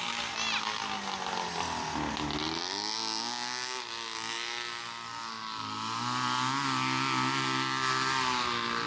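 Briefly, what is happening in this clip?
Home-built buggy's 500cc two-stroke Ski-Doo snowmobile engine running as the buggy is driven along the street, its pitch rising and falling again and again with the throttle. It swells louder several times as the buggy comes close.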